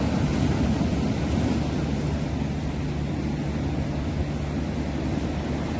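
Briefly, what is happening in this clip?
Sea surf washing and churning over rocks in a steady, continuous rush of water.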